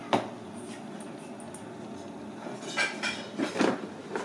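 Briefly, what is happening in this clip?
Stainless steel bowl knocking and clinking as it is handled and set down.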